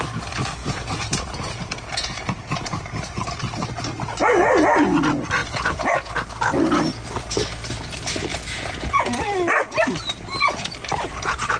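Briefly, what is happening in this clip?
Puppies eating dry kibble from metal bowls: steady crunching and clicking of food and bowls, broken by short dog whines and whimpers.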